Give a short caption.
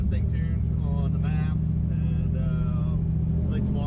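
Cammed 5.3 L LS V8 with a BTR Stage 4 truck cam, heard from inside the cab while driving.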